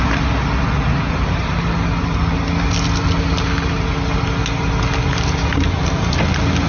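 A car engine idling with a steady hum, a few faint clicks and one sharper knock about five and a half seconds in.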